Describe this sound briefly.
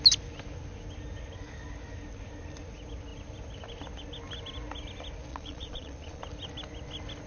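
Domestic duckling peeping while held in the hand.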